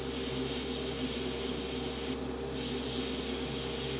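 Airbrush spraying paint in a steady hiss, with a short break about two and a half seconds in and cutting off near the end.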